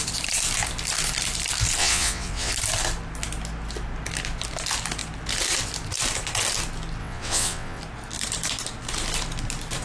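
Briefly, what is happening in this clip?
Wrapper of a 2020 Topps Series Two jumbo baseball card pack being torn open and crinkled. Irregular crackles throughout.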